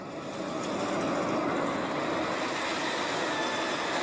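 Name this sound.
truck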